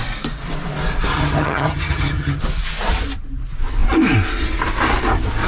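A person crawling and squeezing through a narrow rock passage: body and clothing scraping and scuffing over rock and dirt, with a short low grunt falling in pitch about four seconds in.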